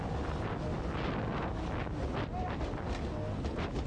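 Wind buffeting the microphone over loud rushing whitewater as a mini jet boat runs the rapids, with repeated splashes as spray breaks over the bow.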